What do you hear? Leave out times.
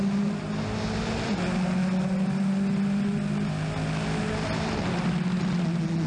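Rally car engine running hard on a special stage.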